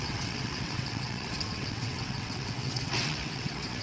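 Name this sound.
ambient noise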